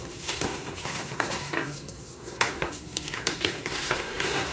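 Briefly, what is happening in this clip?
Reformed gym-chalk blocks filled with black paste crunching and crumbling as they are squeezed and broken apart by hand, an irregular run of dry crackles with a few sharper snaps as chunks break.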